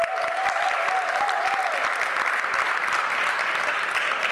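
Audience applauding, many hands clapping steadily. Over the first two seconds a single voice holds one long call above the clapping.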